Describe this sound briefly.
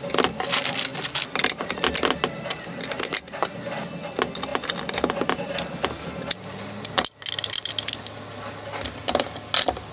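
Irregular clicks and metallic clinks of small hand tools and hardware: a hex key and spanner tightening machine screws and nuts that hold Delrin V-wheels to a birch plywood plate, with small parts picked up and set down on a wooden workbench.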